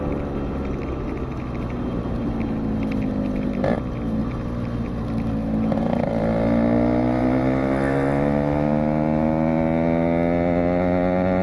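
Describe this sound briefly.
Yamaha RX-King's two-stroke single-cylinder engine being ridden: its pitch sinks as it slows.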